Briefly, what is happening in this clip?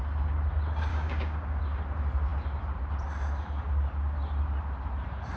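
Outdoor city ambience: a steady low rumble, with four short high-pitched sounds spread through it.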